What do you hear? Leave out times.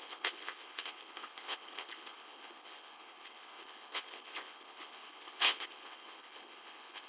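Scattered light clicks, taps and small rattles of hardware being handled during PC assembly, irregular throughout.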